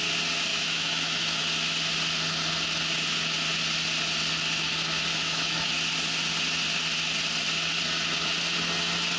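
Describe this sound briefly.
Ultralight trike's engine and propeller running loud at a steady pitch in flight, with a steady hiss over it.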